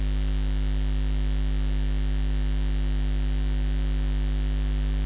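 Loud, steady electrical mains hum, a deep buzz with higher overtones, over constant hiss from the recording line.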